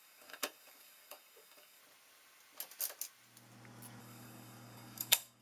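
Light clicks and taps of a screwdriver fastening a wall-switch faceplate. About halfway through, a steady low hum starts, and a loud sharp click near the end cuts it off.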